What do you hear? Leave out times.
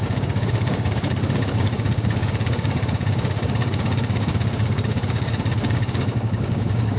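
ATV engine running steadily with a low, even hum.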